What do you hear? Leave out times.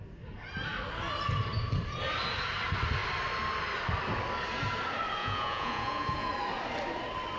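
Volleyball players and spectators shouting and cheering in a gym hall, many high girls' voices overlapping and held.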